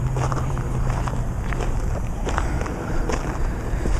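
Footsteps on gravel, irregular steps scuffing the loose stones.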